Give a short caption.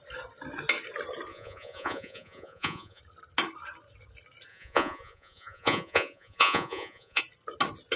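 A metal ladle stirring chicken and masala in a pressure cooker, clinking and scraping against the pot's metal sides.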